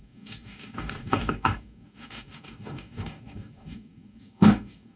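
Kitchen knife cutting through watermelon rind in a series of short scraping, crunching strokes, trimming the rim level. About four and a half seconds in comes a single loud knock, the loudest sound here.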